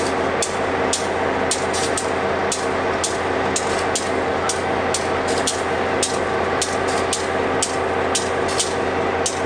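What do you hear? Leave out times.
Diesel-electric locomotive idling at a standstill, its engine giving a steady hum.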